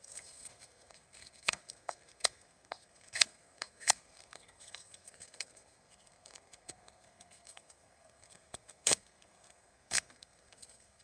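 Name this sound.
knife carving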